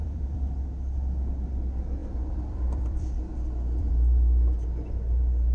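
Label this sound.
vehicle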